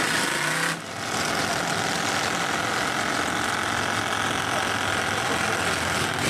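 4x4 mud-bog race truck engine running steadily, with a short break about half a second in.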